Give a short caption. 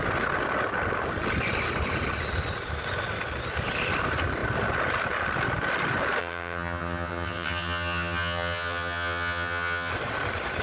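Bryant 192 bowrider under way at about 60% power on its 5.7L MerCruiser V8 and Alpha One sterndrive. Wind gusts on the microphone over the engine and hull-on-water noise.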